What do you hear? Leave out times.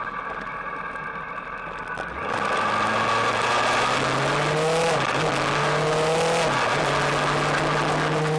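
Motorcycle engine under steady wind rush.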